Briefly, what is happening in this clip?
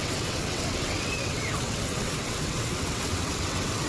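Splash-pad fountain jets spraying and an artificial rock waterfall cascading, a steady rush of falling and splashing water.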